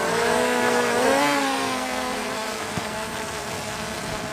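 Multirotor fishing drone's propellers whining, the pitch rising and then falling about a second in, then holding steadier and a little quieter as it carries the bait out.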